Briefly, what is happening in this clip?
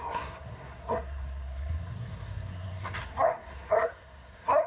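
Large dog barking in short, sharp barks, about ten of them at uneven intervals, some coming in quick pairs.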